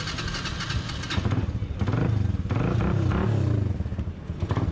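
Hi Speed Infinity SR-150 150cc motorcycle engine running, revved a little louder from about two seconds in.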